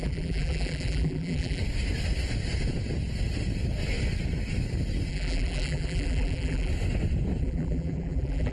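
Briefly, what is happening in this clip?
Heavy wind buffeting the microphone out of a moving steam train's window, over the train's steady running rumble.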